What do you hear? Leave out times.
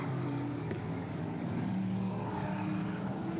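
Several non-winged sprint car engines racing at full throttle around a short oval. Their pitch keeps rising and falling as the cars power down the straights, lift into the turns and pass by.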